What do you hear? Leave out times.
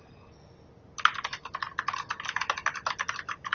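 Typing on a computer keyboard.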